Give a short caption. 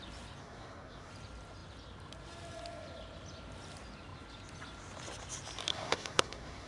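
A cat eating dry kibble from a plastic tub.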